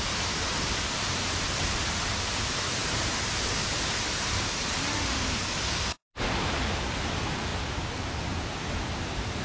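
Waterfall: a steady, loud rush of falling water. It cuts out for a moment about six seconds in, then resumes.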